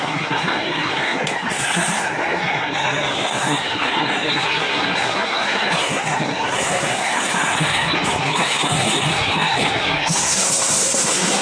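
Steady rush of water from a waterfall and a rocky stream, a little louder near the end, with one sharp click about one and a half seconds in.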